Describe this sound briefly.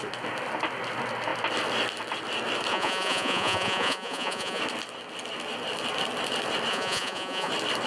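Hardwood lump-charcoal fire in a blacksmith's forge crackling and rushing under the bellows' air blast, with many sharp pops from the burning coals and sparks.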